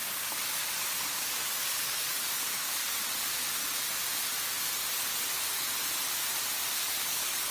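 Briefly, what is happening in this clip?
Water rushing steadily over rocks in a forest stream cascade and waterfall.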